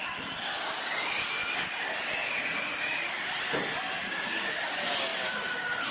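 Several radio-controlled trophy trucks racing on a dirt track, their motors whining and rising and falling in pitch as the drivers work the throttle, over a steady noise of tyres and running gear.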